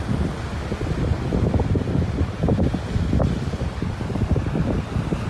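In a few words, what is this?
wind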